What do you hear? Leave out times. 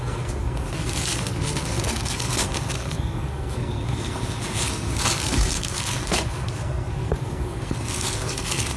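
Folded silk sarees rustling and crinkling as they are moved and laid out by hand, with scattered sharp clicks, about ten over the span.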